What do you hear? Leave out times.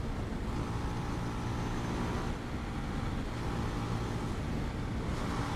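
Motorcycle with a modified exhaust running at highway speed.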